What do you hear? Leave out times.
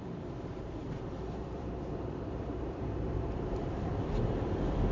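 Car engine and tyre noise heard from inside the cabin while driving, a steady low rumble that grows steadily louder.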